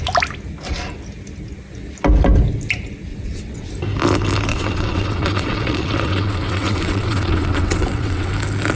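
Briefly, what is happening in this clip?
Kitchen prep sounds: a spatula stirring coconut milk in a pan, and a spoon clinking against a glass mug while mixing cocoa powder, with scattered sharp knocks and scrapes of utensils on glass and pan.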